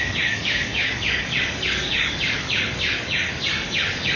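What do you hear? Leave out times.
Tropical forest birds singing in series of quick repeated notes.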